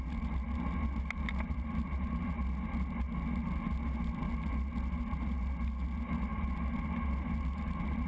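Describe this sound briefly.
Wind rushing over a bike-mounted GoPro and road vibration from a road bike rolling at speed, a steady heavy rumble with a constant hum.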